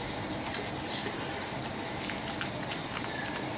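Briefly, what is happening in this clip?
Hands working up lather in a glass bowl of soapy water.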